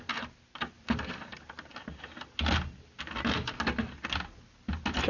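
Irregular metallic clicks and rattles of a key being worked in the lock on the front panel of a claw machine cabinet, the sharpest click near the end.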